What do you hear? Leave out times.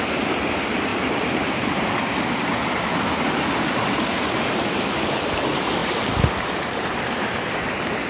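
Shallow creek rushing over rock, a steady rush of water that slowly fades as it falls behind.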